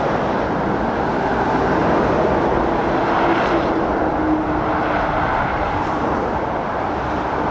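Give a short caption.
Motorway traffic passing: lorries and cars with tyre roar and diesel engine noise, swelling and easing as vehicles go by.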